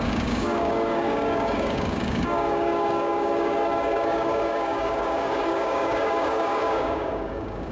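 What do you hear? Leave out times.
Diesel freight locomotive's air horn sounding a multi-note chord in long blasts.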